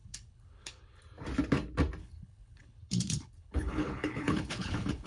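Plastic Beyblade top and its parts being handled and reassembled: scattered small clicks and knocks, a few louder clunks, then busier rustling and clicking of parts in the second half.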